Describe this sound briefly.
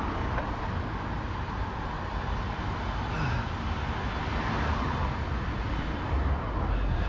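Tractor engine running steadily while driving along a road: a continuous low rumble mixed with road and traffic noise.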